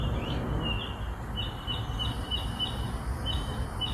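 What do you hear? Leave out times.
Birds chirping outdoors in repeated short high-pitched phrases over steady background noise.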